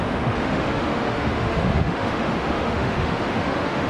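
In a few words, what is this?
river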